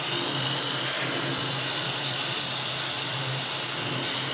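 Compressed air hissing steadily through an inflator chuck on the tire valve, with a faint low hum under it. The air is going into a stiff-sidewall tire to seat its bead on the rim.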